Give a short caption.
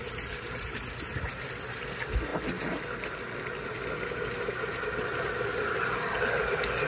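Diesel engine sound from the onboard sound decoders of G-scale Bachmann Dash-9 model locomotives, a steady rumble that grows louder as the train comes nearer, over the trickle of a small pond waterfall.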